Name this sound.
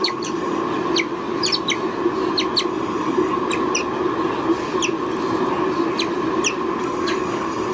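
bird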